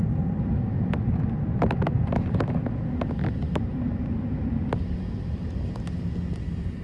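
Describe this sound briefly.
Cabin noise inside a four-engined Airbus A380 on final approach: a steady low rumble of engines and airflow with a faint steady whine.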